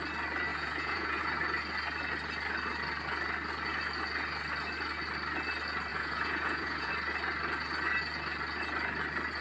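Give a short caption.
Borewell drilling rig running steadily, its engine and compressor droning as water and air gush out of the bore around the drill rod.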